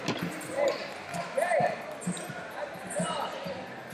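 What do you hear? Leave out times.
Echoing wrestling-arena sound: thuds of bodies and feet on the mat and voices shouting around the hall.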